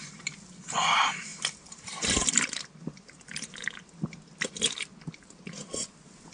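A man eating and drinking close to the microphone: quiet sips, swallows and chewing. Two short breathy bursts come about one and two and a half seconds in, with scattered small clicks between them.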